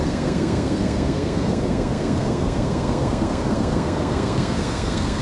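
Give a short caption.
Ocean surf breaking and washing up a sand beach: a steady rushing noise.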